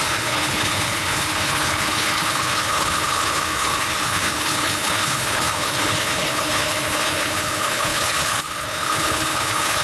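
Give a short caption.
Keyang corded electric chainsaw running steadily as it cuts through the body of a Mekong giant catfish, with a constant hum.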